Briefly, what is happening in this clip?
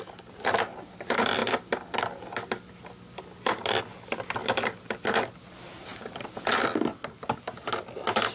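Mini pool table balls and cue clicking and clacking: several quick runs of sharp knocks as the balls are struck and hit each other and the cushions.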